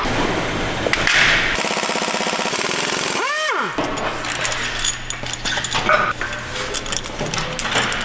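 Metal clicks and clatter of tools and bolts as the cylinder head of a BMW X6 M's V8 is unbolted. About two seconds in, a rapid machine rattle runs for about a second and a half, and right after it comes a short tone that rises and falls in pitch.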